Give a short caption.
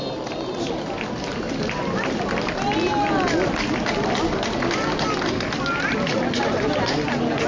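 Many voices talking at once in an outdoor street crowd, with no single voice standing out, over frequent short clicks and footfalls of people walking past close by.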